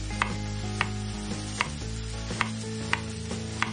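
Chef's knife slicing through fresh ginger and striking a wooden cutting board: about six sharp knocks, spaced unevenly about half a second to a second apart.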